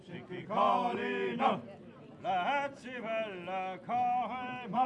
estonia, mooste, folk singers
south estonian folk singers